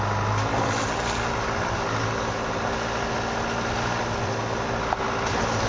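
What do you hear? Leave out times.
Dacia Duster 4x4 driving slowly along a wet, rutted dirt lane: steady engine sound whose pitch shifts slightly up and down, with tyre noise and several brief splashes as it goes through puddles.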